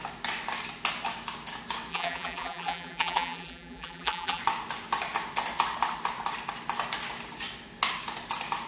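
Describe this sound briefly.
Utensil beating a mixture in a plastic container.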